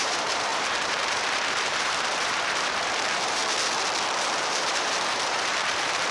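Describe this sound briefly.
Steady rush of wind and road noise over the camera microphone of a motorcycle riding at speed.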